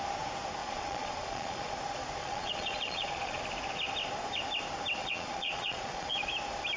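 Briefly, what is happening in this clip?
Northern mockingbird singing: a string of varied, rapid phrases, many of them single notes repeated quickly in runs.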